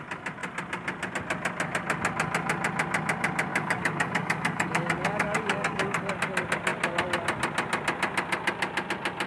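Eicher Pro 2059XP BS6 truck engine idling with a sharp, regular knock, about ten knocks a second. The mechanic, having found metal at the sump drain plug, takes the knock for a worn-out connecting rod bearing.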